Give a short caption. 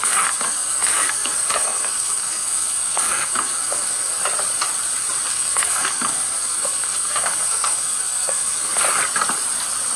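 Steady rush and splash of water running down a plastic slide and pouring out of a rain-gutter chute, with irregular sharp knocks of wooden balls tumbling along in the flow.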